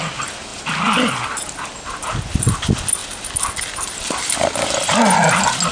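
Dogs at play giving short vocal calls that rise and fall in pitch, about three of them: one about half a second in, one past the middle and one near the end.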